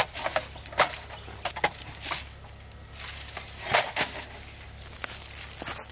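Irregular crackling and rustling from handling a GoSun Sport solar cooker: its thin reflector wings crinkling as they are folded around the glass tube, and dry pine needles crunching underfoot and under the hands.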